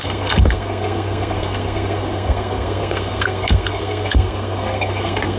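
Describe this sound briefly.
Scattered light clicks and knocks, about seven in all.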